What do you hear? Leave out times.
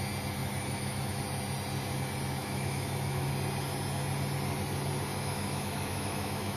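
Bosch Maxx 7 VarioPerfect front-loading washing machine spinning its empty drum at high speed during a drum-cleaning cycle: a steady motor hum and whine with a rushing noise, the higher whine slowly rising in pitch.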